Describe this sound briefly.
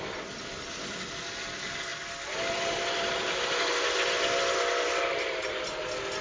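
Nickel Plate Road 765, a 2-8-4 Berkshire steam locomotive, approaching with its chime whistle blowing over the hiss of steam.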